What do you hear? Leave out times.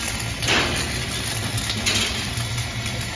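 Wire-feed welding arc crackling steadily over a low hum, with a few sharp pops.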